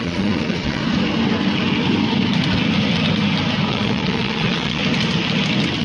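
OO gauge model freight train of vans running past on the track: a steady rumble of wheels and motor with light clicks over the rail, loudest about two to three seconds in.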